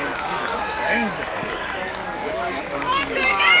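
Spectators and players shouting and calling over one another during open play in a football match, with one loud, high-pitched shout near the end.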